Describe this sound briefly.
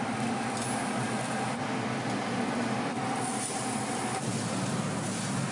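Pork sizzling on a wire-mesh grill over a glowing burner.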